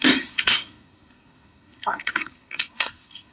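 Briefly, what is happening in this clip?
Plastic water bottle handled close to the microphone.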